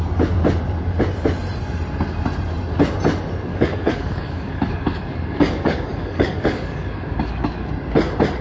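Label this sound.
train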